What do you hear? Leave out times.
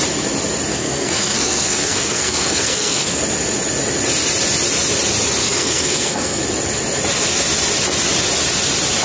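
Big-roll toilet paper embossing and rewinding machine running, a loud steady hiss of machinery with faint knocks.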